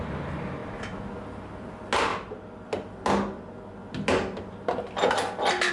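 A small soft-faced hammer tapping on a milling-machine flycutter's steel body, about ten light strikes at an irregular pace, coming closer together toward the end.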